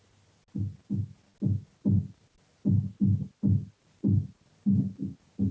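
A series of about a dozen low, muffled thumps, roughly two a second, starting about half a second in.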